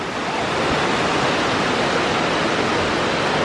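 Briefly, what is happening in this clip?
Kegon Falls, a tall waterfall, rushing steadily: an even, constant noise of falling water.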